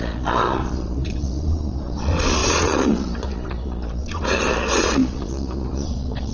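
A person slurping noodles off a fork and chewing, with two long slurps in the middle of the stretch.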